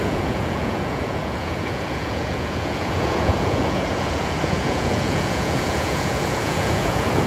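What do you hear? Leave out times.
Small surf breaking and washing up a flat sandy beach.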